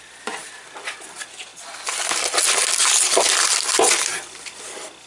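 Plastic snack wrappers crinkling as hands rummage through a cardboard snack box, starting about two seconds in, with two sharp knocks a little past the middle.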